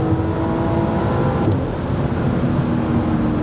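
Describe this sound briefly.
2021 BMW X3 M40i's 3.0-litre twin-scroll turbocharged straight-six with stock exhaust, heard from inside the cabin during a launch from a standstill.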